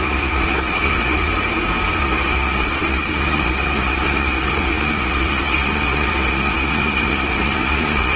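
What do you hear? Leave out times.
Dirt-track stock car engine running hard at race speed, heard from inside the cockpit.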